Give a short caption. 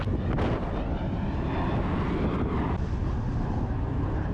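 Wind buffeting the microphone of a camera above a moving car's open sunroof, a loud steady rumble with road noise beneath, shifting abruptly a few times.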